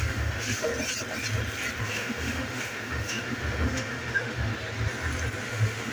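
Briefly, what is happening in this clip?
Wooden spatula stirring raw rice grains in ghee in an aluminium pressure-cooker pan, the grains rustling and the spatula scraping against the metal.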